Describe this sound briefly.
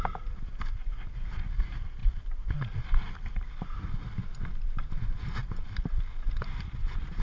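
Metal clinks and clicks of carabiners and harness hardware over a steady low rumble of wind and handling on the body-worn camera.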